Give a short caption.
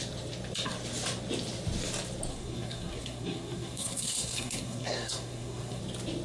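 Close-up eating sounds: spoons and chopsticks clicking against dishes and the metal hotpot, with chewing and the crunch and squish of food, as scattered short clicks over a steady low hum.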